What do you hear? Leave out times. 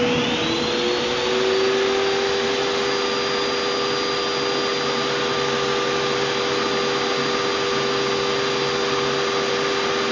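Table saw fitted with a dado blade stack switched on.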